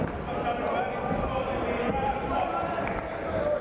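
Indistinct voices shouting in a large sports hall during an amateur boxing bout, with scattered dull thuds from the boxers moving and punching in the ring.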